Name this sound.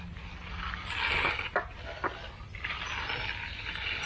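concrete hand tools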